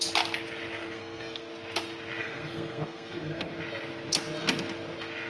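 Clicks and knocks from handling a Scilogex benchtop lab centrifuge: the lid being shut and latched and the front-panel buttons being pressed. The sharpest click comes about half a second in, and more follow near the middle and around four and a half seconds in, over a steady hum from nearby equipment.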